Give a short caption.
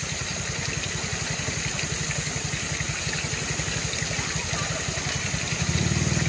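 A few sharp clicks, like a paintbrush knocking on a paint tin.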